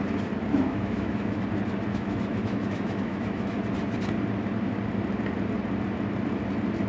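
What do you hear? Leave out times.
Steady low machine hum with a few light knocks and clicks.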